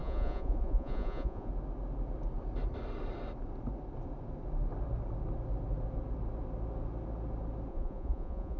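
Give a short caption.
Steady low engine and road rumble heard from inside a moving car's cabin, with a voice in the background.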